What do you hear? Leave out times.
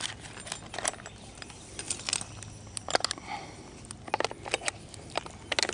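Metal bungee-cord hooks clicking and clinking against the wire carry handles of a golf cart battery as the cords are hooked on, in irregular bursts of small knocks.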